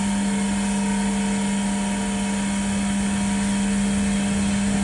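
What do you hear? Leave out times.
Two electric linear actuators running together, their motors and gearboxes giving a steady hum as the rods slowly retract.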